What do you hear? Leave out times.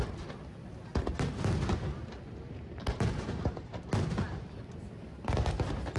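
Aerial firework shells bursting: about a dozen sharp booms in quick clusters of two or three, each with a short rumbling tail.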